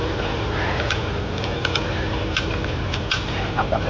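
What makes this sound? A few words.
mountain bike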